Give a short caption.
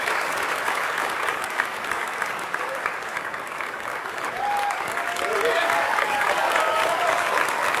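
Large audience applauding steadily after the reveal of a new chip, with a few voices heard among the clapping.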